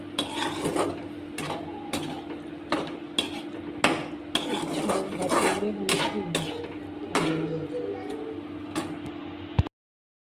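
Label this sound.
spatula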